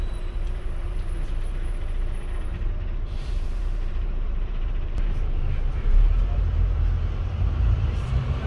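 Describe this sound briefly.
Double-decker bus running, heard from the upper deck: a steady low engine and drivetrain drone with road noise.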